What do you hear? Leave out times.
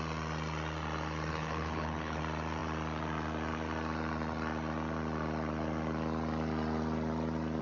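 Tractor diesel engine running hard at steady revs, with a loud, even engine note.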